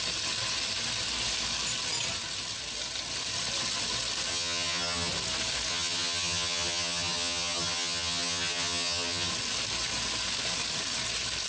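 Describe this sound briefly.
A pan of okra stew boiling hard on a gas stove, a steady sizzling and bubbling hiss.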